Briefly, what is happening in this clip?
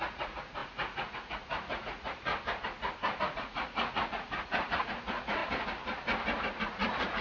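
Steam locomotive approaching, its exhaust beats coming in a steady quick rhythm and growing steadily louder as it nears.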